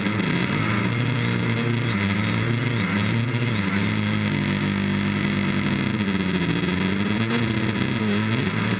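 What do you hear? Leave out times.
Quadcopter's electric motors and propellers buzzing, heard up close from a camera on the craft. The pitch keeps rising and falling as the throttle changes.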